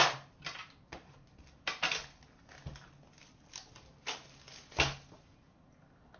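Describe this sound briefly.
Hard cardboard hockey card box being handled and opened on a glass counter: a series of sharp clicks, knocks and scrapes as the lid comes off and the box and inner box are set down.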